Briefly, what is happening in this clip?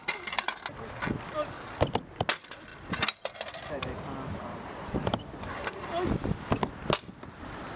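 Stunt scooter riding on concrete: the small hard wheels roll with a steady rumble, broken by many sharp clacks and knocks as the scooter lands and its deck and bars hit the ground.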